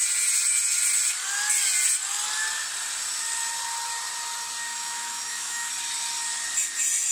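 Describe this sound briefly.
Handheld electric angle grinder running under load against a steel square-tube frame, a steady whine that wavers in pitch as the disc bites, over a hiss of grinding. It eases off briefly a few times.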